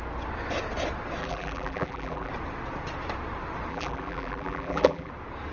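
Steady outdoor background noise with light handling sounds from a cardboard kit box and its paper insert, a few faint clicks, and one sharper knock about four and a half seconds in.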